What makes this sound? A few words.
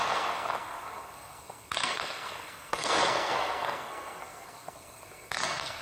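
Roman candle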